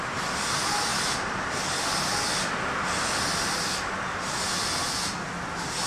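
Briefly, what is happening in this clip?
Hokuso 7300-series commuter train standing at a station with its motors idle.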